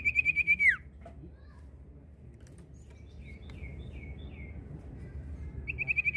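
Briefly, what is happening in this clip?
A caged sirtu songbird singing.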